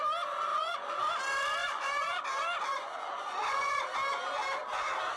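A flock of brown laying hens calling loudly all at once: many overlapping squawks and cackles, with no pause. The owner suspects hens ready to lay are upset because another hen is in their favourite nest, but is not sure that is the cause.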